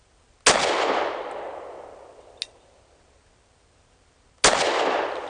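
Two shots from a Lone Wolf Arms Dusk 19 9mm pistol firing Wolf 115-grain steel-case ammunition, about four seconds apart, each echoing away over a second or so. A faint click falls between them.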